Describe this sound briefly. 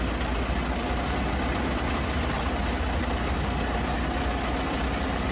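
Detroit DD15 inline-six turbo diesel truck engine idling steadily, with a faint steady whine above the engine note.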